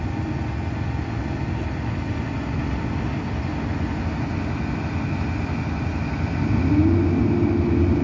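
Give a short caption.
Front-loader garbage truck's diesel engine running at a steady idle.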